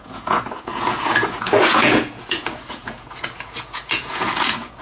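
Cardboard toy packaging being handled: scattered rustles, scrapes and small knocks, with one louder scrape about two seconds in.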